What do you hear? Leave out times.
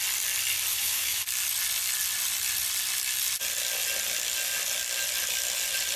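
Cordless electric ratchet on a long extension bar, its motor whirring steadily as it spins out the oil sump bolts.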